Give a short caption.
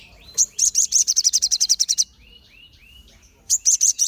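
Caged ruby-throated bulbul (sogon) singing.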